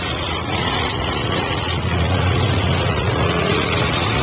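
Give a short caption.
Several demolition derby cars' engines running together in a loud, steady, low drone.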